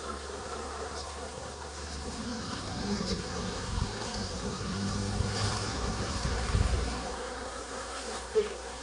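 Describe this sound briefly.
Honey bees buzzing in a crowd around a spray-bottle nozzle as they feed on sugar syrup: a steady hum.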